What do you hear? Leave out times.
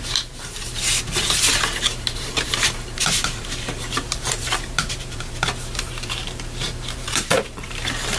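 White cardstock being creased along its score lines with a bone folder and folded by hand: irregular scraping strokes and paper rustle, with many short crisp clicks as the folds snap over.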